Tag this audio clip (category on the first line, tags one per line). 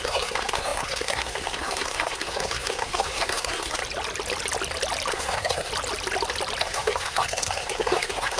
Soundscapes > Nature
field-recording
foley
gentle
outdoor
soundscape
stream